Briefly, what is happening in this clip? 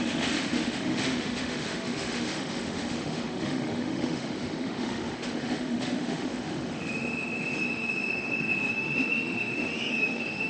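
Express train's passenger coaches rolling slowly past on the track with a steady low rumble.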